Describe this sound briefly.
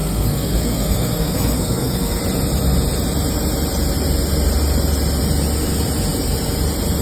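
TDC duct-flange roll-forming machine starting up and running steadily, sheet-steel strip passing through its forming rollers.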